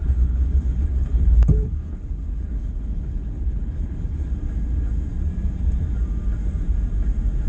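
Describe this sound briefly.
Car driving, heard from inside the cabin.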